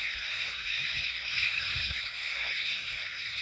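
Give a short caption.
A large flock of red-spectacled amazons (papagaio-charão) calling in flight overhead: a steady, dense chorus of many overlapping squealing calls.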